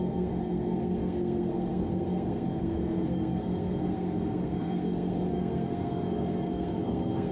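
Passenger train running steadily, heard from inside the carriage: a constant rumble with several steady hum tones held throughout.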